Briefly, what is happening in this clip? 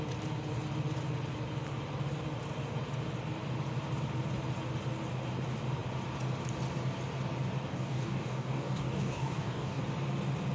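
Moving road vehicle: steady low engine hum over road noise.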